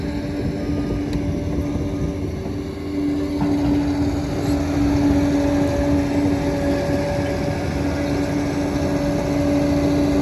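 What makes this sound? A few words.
bulldozer engine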